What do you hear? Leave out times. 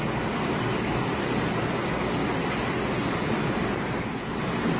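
Automatic packaging line running: a steady, dense machine noise from its belt conveyors and flow-wrapping machine.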